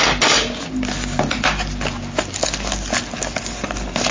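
Plastic shrink-wrap crinkling and tearing as it is stripped off a cardboard trading-card hobby box, in a run of irregular crackles that are loudest at the start.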